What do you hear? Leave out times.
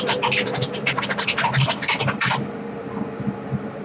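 Computer keyboard being typed on.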